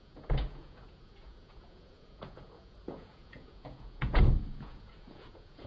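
Footsteps and thumps of a person arriving at a front porch, heard through a Ring doorbell camera's microphone: a sharp knock about half a second in, a few lighter steps, and a louder thump about four seconds in.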